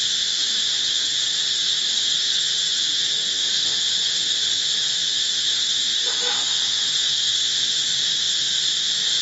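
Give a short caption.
Steady high-pitched drone of an insect chorus, unchanging throughout.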